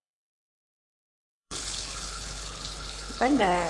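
Complete silence for nearly two seconds, then a steady sizzle of brinjal and radish pieces frying in oil in a kadai.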